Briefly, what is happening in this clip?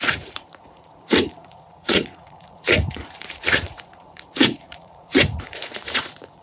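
Hands kneading, pressing and stretching a large mass of thick glossy slime mixed with clay, giving irregular wet squishes and crackling pops as air pockets burst.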